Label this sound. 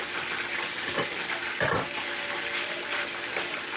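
frying pan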